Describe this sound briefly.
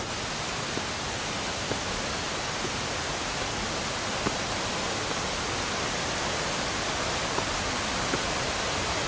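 Steady rushing of a mountain stream, an even hiss with a few faint clicks from steps on the stones.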